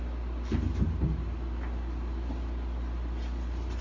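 Steady low machine hum, with a few bumps and rustles about a second in as things are handled.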